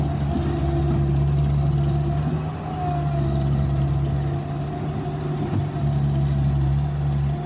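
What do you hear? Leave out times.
Bobcat T190 compact track loader's diesel engine running under changing load, its pitch and level shifting as the machine drives and pushes its bucket into a gravel pile.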